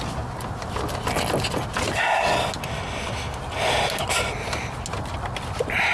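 A man breathing heavily, three loud breaths about two seconds apart, with faint clicks and rubbing from hands working the rubber radiator hose and its spring clamp.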